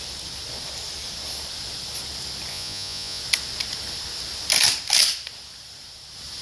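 Shotgun action being worked: two sharp metallic clacks about half a second apart, the second the loudest, after a faint click a second earlier.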